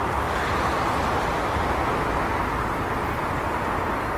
The Poplars High Street Little Moor Jesmond Dene Road Great North Road
By a hawthorn and bramble hedge
shelter from a cold southerly wind
Traffic slows and speeds
comes and goes
A lone runner
crosses the road
above
magpies follow their own map
along treetops
Footprints in the snow
tracks into the bushes
and to a hole in the fence
13 February 2021, 08:10